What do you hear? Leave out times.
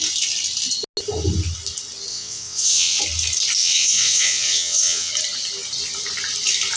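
Onion pakoda batter frying in hot oil in a kadai.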